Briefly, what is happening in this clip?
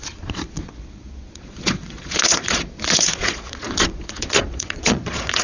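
Hands squeezing, folding and pressing glossy slime mixed with glitter: sticky crackles, pops and squelches. These come in spells of handling with quieter pauses between.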